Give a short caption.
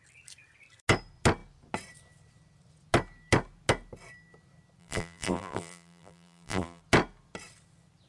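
A knife blade chopping garlic cloves on a thick round wooden chopping block.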